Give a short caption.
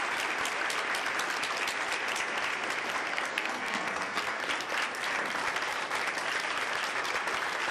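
Audience applauding, a loud, steady mass of clapping with a few voices heard through it.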